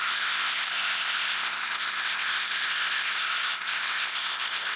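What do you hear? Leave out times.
Sport motorcycle engine under heavy wind rush.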